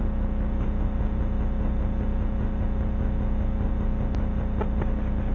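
Steady electrical hum over a faint hiss: the recording's own background noise. A few faint ticks come about four and a half seconds in.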